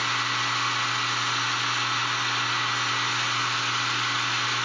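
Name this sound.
heat gun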